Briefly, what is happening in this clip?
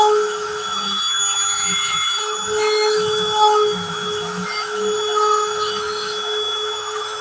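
Wood router serving as the spindle of a homemade CNC machine, running with a steady high whine as its bit carves grooves into an MDF panel.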